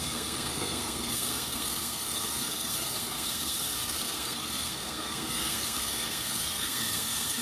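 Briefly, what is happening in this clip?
Large vertical sawmill band saw running and cutting lengthwise through a crooked mahogany log: a steady, loud machine noise with a high ringing tone. The sound shifts a few times as the log is fed.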